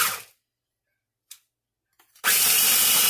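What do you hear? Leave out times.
Scattered light clicks and knocks.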